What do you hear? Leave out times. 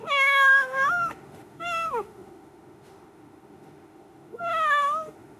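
Orange-and-white tabby cat meowing while being stroked.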